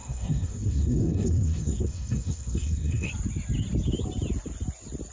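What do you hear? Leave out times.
Outdoor ambience: wind buffeting the microphone in gusts, a steady high insect drone, and scattered bird chirps.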